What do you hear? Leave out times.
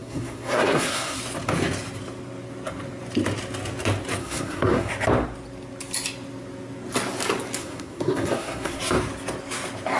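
Corrugated cardboard mailer box being handled and opened: cardboard rubbing and scraping as the lid and inner tray are worked.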